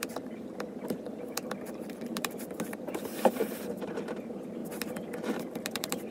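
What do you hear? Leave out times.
A stylus tip tapping and ticking against a tablet's glass screen while drawing: irregular light clicks, some in quick runs.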